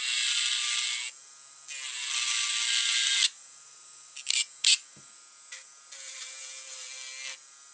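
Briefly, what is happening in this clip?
Electric nail drill running with a steady whine.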